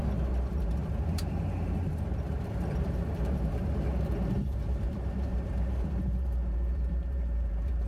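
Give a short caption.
1977 Ford Bronco's engine and exhaust heard from inside the cab while driving, a low drone that steps up and down in pitch several times as the truck speeds up and eases off.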